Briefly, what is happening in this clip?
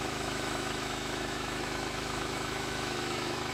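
Woodland Mills HM126 portable band sawmill cutting along a log.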